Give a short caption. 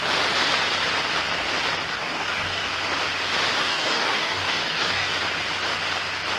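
Steady wind and road rush of a vehicle under way, picked up by an onboard microphone, with a low engine drone underneath. It swells a little a few times.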